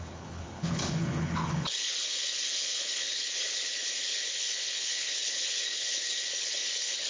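DeWalt portable band saw cutting a steel part held in a vise: a steady hiss with a thin high tone, starting abruptly about one and a half seconds in. Near the end it cuts off suddenly and an angle grinder grinding steel takes over, its whine wavering in pitch.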